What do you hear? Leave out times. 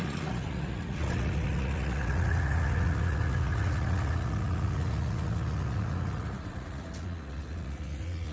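Diesel engines of a Swaraj 735 FE tractor and a hydraulic excavator running.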